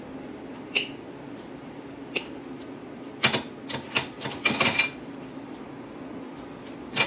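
Scattered sharp metallic clicks from steel podiatry instruments such as nail nippers being worked and handled, with a quick run of clicks about three and a half to five seconds in. A faint steady low hum lies underneath.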